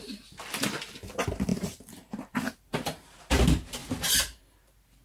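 Shrink-wrapped multipack of aluminium drink cans handled out of a cardboard box: scattered rustles and knocks, then a thump about three and a half seconds in as it is set down on a soft bed, and a crackle of plastic wrap just after.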